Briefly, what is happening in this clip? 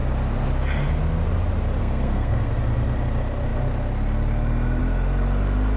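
BMW R1250GS Adventure's boxer-twin engine pulling at low speed.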